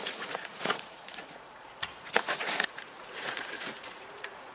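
Irregular knocks and clatter, loudest in a quick cluster of strikes between about two and three seconds in.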